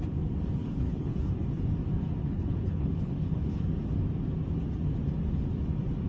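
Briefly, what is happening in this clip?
Steady low rumble of engine and airflow noise inside the cabin of an Airbus A350-900 airliner.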